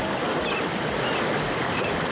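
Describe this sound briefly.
Sea waves washing against a rocky shore, a steady rush that swells louder several times, with wind buffeting the microphone.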